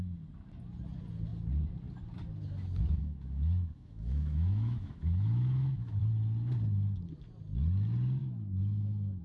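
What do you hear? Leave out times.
Jeep engine driven off-road, revving up and dropping back again and again: about eight throttle blips with short lulls between them.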